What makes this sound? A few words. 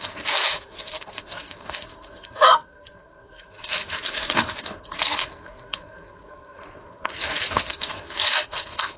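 plastic wrapper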